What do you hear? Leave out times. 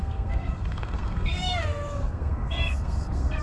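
A hungry stray tortoiseshell-tabby cat meowing repeatedly, about five or six calls that each fall in pitch, one of them drawn out, over a steady low rumble.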